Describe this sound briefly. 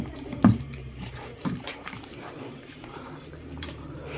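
Close-up eating sounds: chewing, biting and lip-smacking on fried chicken and rice eaten by hand, with a few sharp wet smacks.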